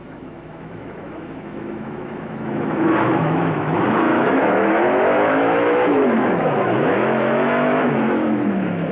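Fire-department drill racing car's engine revving hard as it runs down the track, growing loud about two and a half seconds in. Its pitch swoops down and back up around the middle, then the sound drops away shortly before the end.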